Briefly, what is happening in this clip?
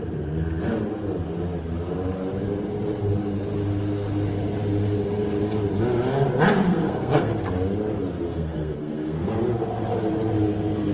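Sport motorcycle engine revving up and down continuously during stunt riding, its pitch rising and falling.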